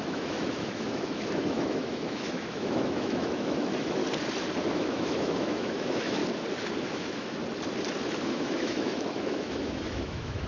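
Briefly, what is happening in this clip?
Steady wind and sea noise over open water, with wind buffeting the microphone.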